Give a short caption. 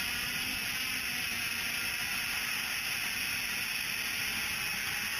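Small multirotor drone's motors and propellers buzzing steadily at a distance as it holds its height on barometric altitude hold and moves sideways.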